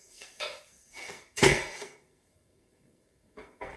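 Kitchenware knocking: a ceramic plate handled on a glass cooktop, with a few light knocks and one louder, ringing clink about one and a half seconds in, and two small taps near the end.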